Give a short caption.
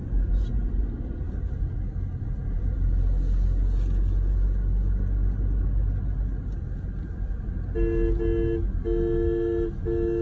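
Steady road and engine rumble inside a moving car's cabin.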